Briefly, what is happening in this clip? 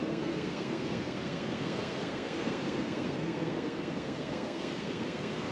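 Hurricane-force wind blowing against the building, heard from indoors as a steady rush of noise.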